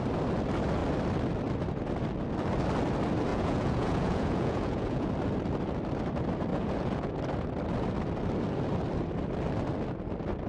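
Strong wind of about 20 to 30 knots blowing across the microphone on a square-rigged sailing ship under way: a steady, loud, low noise.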